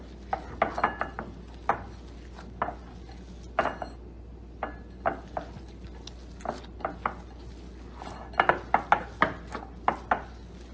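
Dough being kneaded by hand in a ceramic bowl: irregular light knocks and clicks as the bowl is pushed and turned against the countertop, coming in a quicker run near the end.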